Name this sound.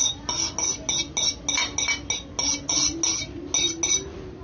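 plate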